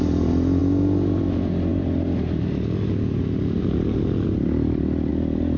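Rusi KRY 200 dirt bike's engine running steadily under light throttle while riding a dirt trail. Its pitch rises a little and falls back about half a second in.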